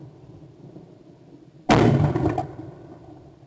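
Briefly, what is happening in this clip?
A single shotgun shot at a skeet target.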